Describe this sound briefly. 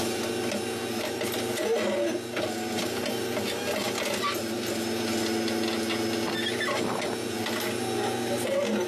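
Backhoe loader's diesel engine running under load, heard from inside the cab: a steady drone with several held tones, and scattered clicks and knocks as the levers are worked and the backhoe arm digs.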